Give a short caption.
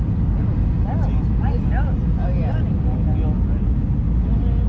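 Steady low rumble of an Airbus A319's cabin in flight on descent, from its engines and the airflow.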